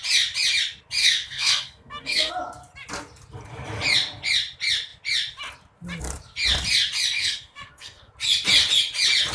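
Parrots squawking in quick runs of harsh, repeated calls, several runs with short gaps between them. The longest and densest run comes near the end.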